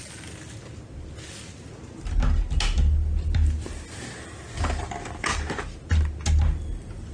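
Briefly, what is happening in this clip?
Plastic shrink wrap being torn and crinkled off a cardboard trading-card box in a series of rustling tears. Later come low bumps and clicks as the cardboard box is handled and its lid flap opened.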